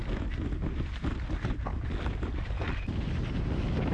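Wind buffeting the microphone as a loud, constant low rumble, with a steady run of short knocks and clatters on top.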